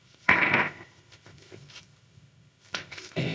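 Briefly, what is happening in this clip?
Light clicks and taps of oracle cards and their heart-shaped deck being handled.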